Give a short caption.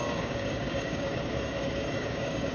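Steady hum and rumble of kitchen equipment running over a pot of rice at the boil.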